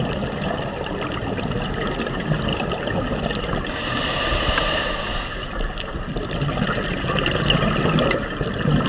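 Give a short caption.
Scuba regulator breathing heard underwater.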